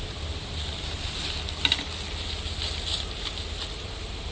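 Knife shaving wax cappings off a honeycomb frame during uncapping: a run of soft scratchy strokes, with a short sharp tick about two seconds in.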